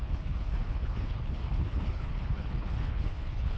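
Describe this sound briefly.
Heavy wind buffeting on the camera microphone from riding an electric bike at about 34 mph: a loud, steady low rumble.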